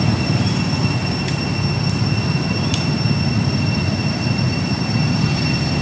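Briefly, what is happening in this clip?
Outdoor ambience: a steady low rumble under a steady high-pitched whine.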